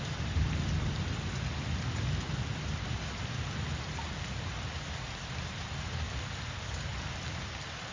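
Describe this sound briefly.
Heavy rain falling steadily in a thunderstorm, with two rolls of thunder.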